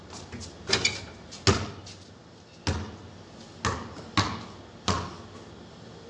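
A basketball bouncing on a concrete court: about six sharp thuds at uneven spacing, each fading briefly.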